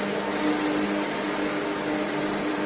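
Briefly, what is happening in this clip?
Steady mechanical hum and hiss inside a passenger train carriage, with a low droning tone held throughout.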